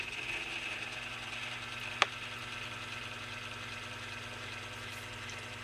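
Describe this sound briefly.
A whole house fan with two fans running steadily: a low motor hum and the whir of air through the blades.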